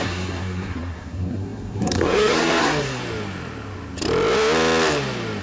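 Carburetted Honda BeAT scooter's single-cylinder engine being blipped with the air-filter box removed. The revs fall back from one blip, then two more quick throttle blips about two seconds apart each rise and drop back to idle. With the air box off, the engine picks up cleanly instead of stuttering for lack of air.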